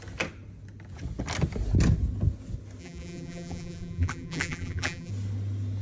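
Sharp clicks and knocks from a hotel key card being handled in its plastic card holder and the room door being worked, loudest about two seconds in. A steady low hum sets in about halfway through.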